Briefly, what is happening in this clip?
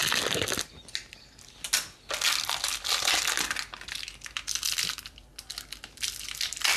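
Clear plastic wrapping crinkling in irregular bursts as it is cut with scissors and pulled off a stack of coasters.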